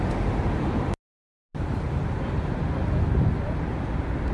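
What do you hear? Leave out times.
Steady city street traffic noise at a busy intersection: car engines and tyres running and passing.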